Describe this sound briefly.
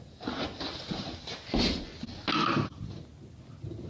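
Irregular knocks and thuds of tools and hands working against wooden wall studs while electrical gang boxes are mounted.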